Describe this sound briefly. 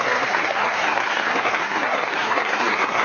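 Audience applauding, starting suddenly and holding steady and full.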